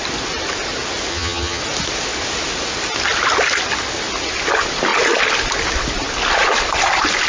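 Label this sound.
deer wading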